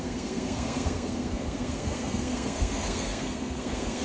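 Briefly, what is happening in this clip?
Storm winds of about 70 knots buffeting a sailboat, heard from inside the cabin: a steady rushing noise with a low rumble underneath.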